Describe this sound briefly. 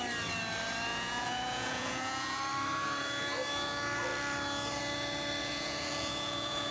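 Radio-controlled 3D helicopter's glow-fuel engine and rotor whining at high revs.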